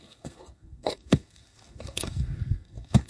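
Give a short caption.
A hand mattock striking dry, stony ground several times as it tears a dry desert shrub out by the roots, with crunching and scraping of brittle brush and soil between the blows.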